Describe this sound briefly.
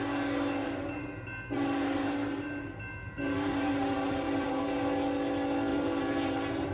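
Double-stack container train rolling past with wheels clicking over the rail joints, fading away.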